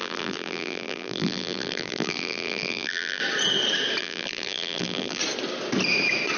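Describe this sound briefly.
Badminton rally.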